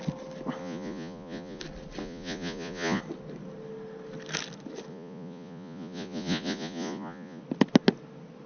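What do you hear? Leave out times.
A knife tapping and scraping against a plastic tray as fallfish is cut up for bait: a run of irregular sharp clicks and scrapes.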